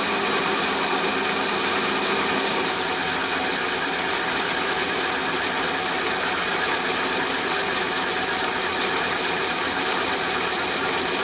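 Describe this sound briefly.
Chinese mini lathe driven by a three-phase motor on a VFD, running steadily under load while its turning insert takes a 40 thou deep cut in hard steel, with a high steady whine over the machining noise. The cut is too deep for the insert without coolant: the chips are coming off blue-hot.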